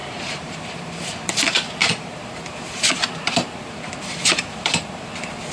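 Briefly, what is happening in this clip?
Pokémon trading cards being handled.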